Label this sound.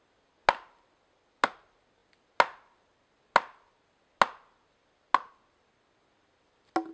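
axe chopping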